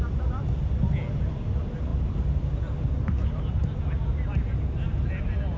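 Scattered shouts and calls of footballers on the pitch, faint against a steady low rumble, with a single sharp knock about three seconds in.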